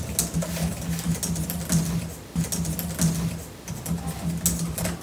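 Typing on a laptop keyboard: quick, irregular key clicks over a faint low hum.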